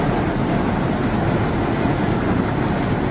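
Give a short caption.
RM900 high-output ballast cleaning machine running on the track: a loud, steady, dense machine noise that goes on without a break.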